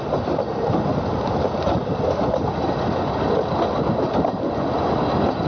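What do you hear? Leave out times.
Narrow-gauge train of the Talyllyn Railway running.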